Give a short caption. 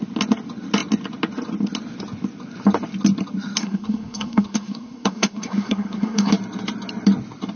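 Fingers scratching and picking at old sealant around a shower tray's drain opening.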